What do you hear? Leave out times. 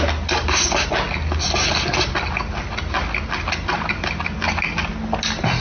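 Close-miked eating of red-glazed enoki-mushroom skewers.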